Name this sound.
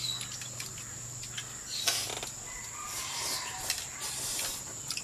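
rooster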